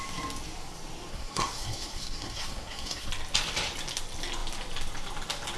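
Kharodya (fryums) deep-frying in a kadai of hot oil, a steady sizzle with crackle. A few metallic clinks and scrapes come from the wire spider skimmer as the fryums are lifted out.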